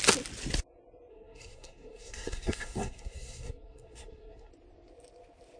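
A louder burst of noise cuts off abruptly about half a second in. After it comes a quiet room with a faint steady hum, and soft rustling and handling sounds of food packaging being touched.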